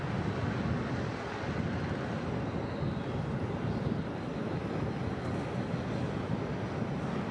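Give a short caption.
Steady road traffic noise heard from a moving car: a continuous rumble of tyres on the road.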